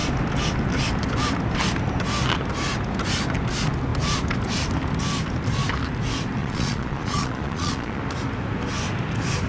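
Trigger spray bottle squirting iron-remover decontamination spray onto the car's paint in quick repeated hisses, about two to three a second.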